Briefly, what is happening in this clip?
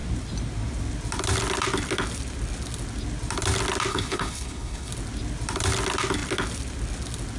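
Hands squeezing and kneading white fluffy slime with dense, fast crackling.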